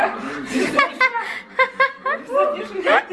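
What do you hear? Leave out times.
Women's voices chuckling and laughing, with a string of short, repeated sung syllables.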